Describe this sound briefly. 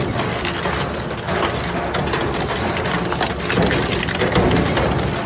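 Industrial shredder crushing and tearing a rusty steel bicycle.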